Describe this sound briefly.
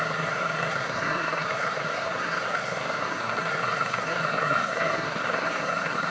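Milling machine's motor and spindle running steadily with a constant hum and whine, turning a small spotting drill to start a hole.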